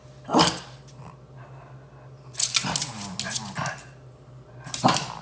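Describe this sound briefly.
Two shih tzus squabbling.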